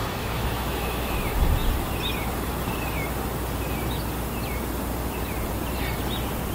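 Small birds chirping, short high calls repeated every second or so, over faint background noise.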